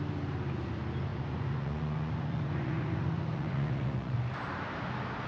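A vehicle engine running steadily at an even pitch, dropping slightly about four seconds in, with a rise in rushing noise near the end.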